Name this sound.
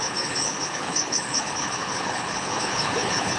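cricket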